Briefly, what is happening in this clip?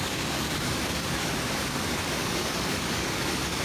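Steady rush of a 25-foot waterfall and the rapids feeding it: a constant, even hiss of falling and churning water.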